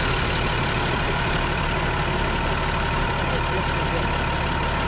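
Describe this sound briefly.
Diesel tractor engine idling steadily close by.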